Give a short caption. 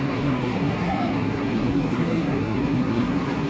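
Steady traffic noise of car and motorcycle engines running on a flooded road, over an even hiss.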